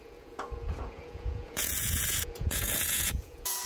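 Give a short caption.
Stick (arc) welding crackling in short stop-start bursts.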